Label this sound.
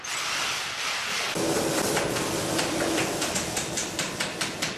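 electric drill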